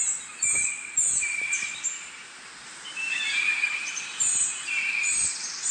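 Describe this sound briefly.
Birds calling.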